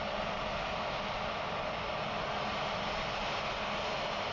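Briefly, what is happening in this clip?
Airbus A350-941 airliner's Rolls-Royce Trent XWB jet engines running steadily, a continuous loud rush of jet noise that holds at an even level with no clear rise or fall.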